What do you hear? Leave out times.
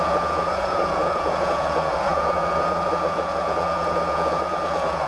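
Blade 350 QX quadcopter's brushless motors and propellers whining steadily, close up, from a camera on the drone itself.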